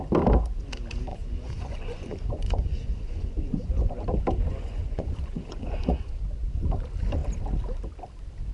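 Wind buffeting the microphone and water lapping around a kayak, with scattered small knocks and clicks.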